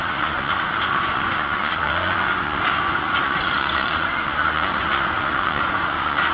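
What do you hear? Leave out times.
Vintage tractor engine running steadily as the tractor drives along a dirt trail, heard from on board.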